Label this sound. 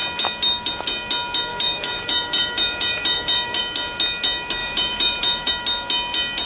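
crossing bell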